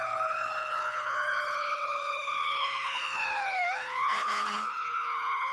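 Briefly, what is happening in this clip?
Several fire truck sirens wailing at once, their pitches rising and falling and crossing each other.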